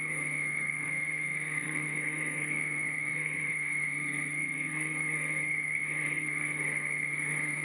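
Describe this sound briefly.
Brushless motors and propellers of a home-built H-frame quadcopter buzzing steadily in flight, picked up by its onboard camera.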